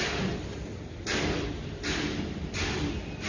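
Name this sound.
footsteps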